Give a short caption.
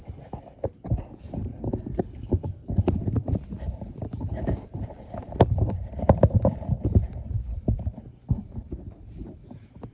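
Handling noise from a phone being moved and set up: rubbing.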